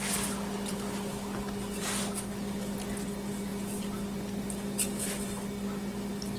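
A drinking glass pressed down onto sugared cookie dough balls on a baking sheet, making a few soft squishing, brushing sounds, over a steady low hum.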